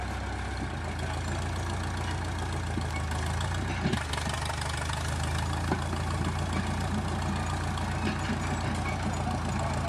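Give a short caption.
Small Caterpillar crawler dozer's engine running steadily.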